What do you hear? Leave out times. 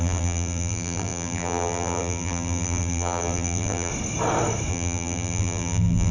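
Crickets chirring steadily at night.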